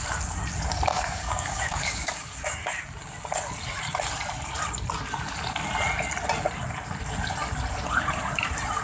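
A metal spoon stirring oyster mushrooms in a small aluminium saucepan, knocking and scraping against the pan in a series of irregular clicks, over a steady hiss of the pan simmering.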